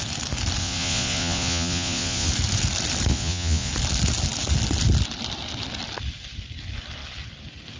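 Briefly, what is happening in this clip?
Wildfire burning through scrub and trees, crackling and hissing.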